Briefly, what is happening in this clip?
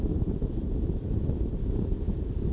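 Loud, steady wind rush buffeting the microphone, mixed with tyre and road noise from a car cruising at freeway speed, with a faint hum that comes and goes.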